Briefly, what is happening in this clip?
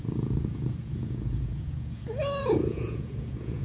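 A black domestic cat purring steadily as its chin is scratched, a sign of contentment.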